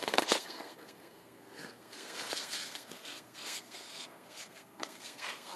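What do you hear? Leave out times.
Handling noise on the microphone as the recording device is moved about.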